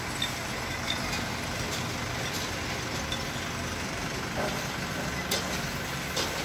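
Engine running steadily in the background of a construction site: a low hum under a wash of outdoor noise, with a few short clicks and knocks, the clearest near the end.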